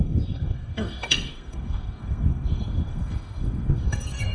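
Steel suspension parts and tools clinking and ringing against each other as a front spindle and hub are handled: a brief clink about a second in and a longer run of clinks near the end. A low, uneven rumble runs underneath.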